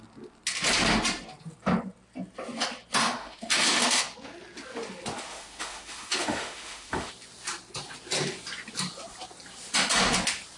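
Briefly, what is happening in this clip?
Irregular bursts of rustling and knocks close to the microphone as a person moves about by the camera.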